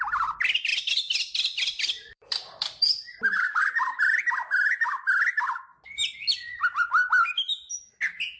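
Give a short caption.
White-crowned shama (the Bornean murai batu) singing continuously: phrases of quick, rapidly repeated chattering notes alternate with clear whistles that slide upward, with short pauses between phrases.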